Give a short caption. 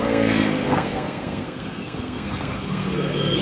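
Motorcycle riding in traffic: its engine running under a rumble of wind and road noise.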